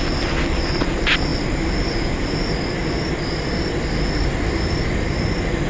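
Rhythmic high chirping, about two to three chirps a second, over a steady low background noise, with one faint click about one and a half seconds in.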